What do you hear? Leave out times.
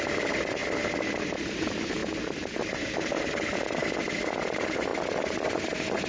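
Yamaha V-Max 1200's V4 engine running under way.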